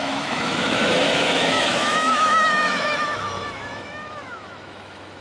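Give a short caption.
Land Rover Discovery 3 (LR3) engine revving hard as the wheels spin in loose sand on a climb.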